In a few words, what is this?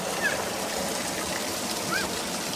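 river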